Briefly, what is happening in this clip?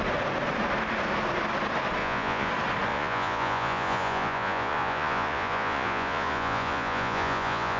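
Car driving along the road: a loud, steady rush of road and wind noise with no change in speed.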